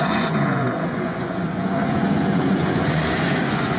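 Engine of a Mitsubishi Pajero 6x6 off-road truck running under load as it drives through deep mud, its pitch falling off a rev in the first second and then holding steady. A brief high whistle sounds just over a second in.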